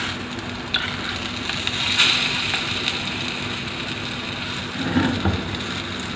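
Black-chickpea kababs shallow-frying in a little oil in a pan, a steady sizzle, with a click about a second in and a brief louder stir around five seconds as a spatula turns them.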